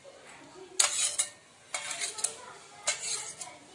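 A metal spoon scraping and tapping against a steel bowl to knock out chopped tomato, coriander and green chilli. Three sharp clinks about a second apart.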